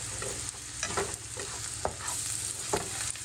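Onions, green chillies and gram flour sizzling in oil in a nonstick frying pan while being stirred with a plastic slotted spatula. There is a steady hiss of frying, with a few sharp scrapes of the spatula against the pan.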